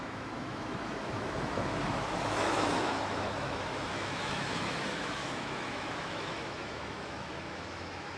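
A vehicle passing by: steady running noise swells to a peak about two and a half seconds in and then slowly fades away.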